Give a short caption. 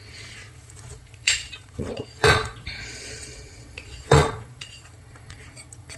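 A spatula and ceramic plate clinking as chopped onion is scraped off the plate into a cooking pot.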